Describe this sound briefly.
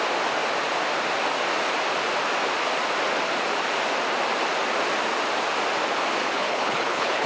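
Heavy surf churning over rocks below a sea cliff: a loud, steady rush of foaming white water.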